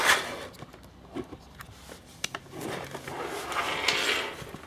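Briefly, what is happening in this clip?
Handling noise from a helmet with a GoPro Hero 3 in its plastic housing on a front mount: irregular rubbing and scraping with small plastic clicks and knocks as it is turned in the hands.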